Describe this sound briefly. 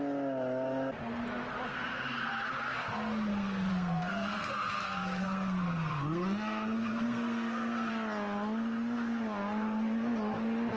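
Rally cars at full throttle on a tarmac stage, one after the other. First a BMW E30 3 Series slides through a bend with its tyres squealing.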